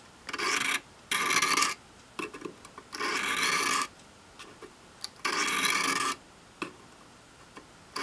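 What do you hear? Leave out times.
Craftsman Barlow pocket knife's main blade drawn across the coarse stone of a Smith's Tri-Hone sharpener.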